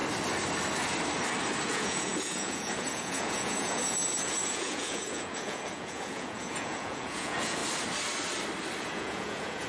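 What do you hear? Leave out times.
Freight cars rolling past close by: steady rumble of steel wheels on the rails.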